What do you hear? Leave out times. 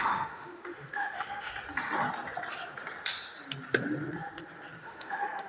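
Table tennis ball clicking sharply off the bats and table during a rally.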